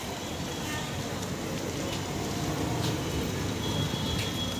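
Road traffic noise: a steady mix of vehicles running on the road, with a brief high tone about three and a half seconds in.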